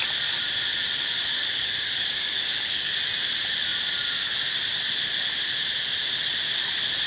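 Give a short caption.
Steady chorus of insects, a continuous high-pitched buzzing drone that does not change, with a few faint short chirps over it.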